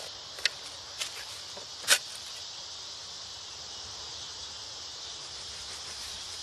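A long-handled digging tool strikes the ground three times, sharp knocks, the loudest about one and a half seconds in, then stops. A steady high-pitched hiss runs underneath.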